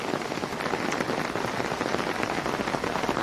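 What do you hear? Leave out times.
Steady rain falling on apple-tree leaves and wet ground: a dense, even patter of countless small drops.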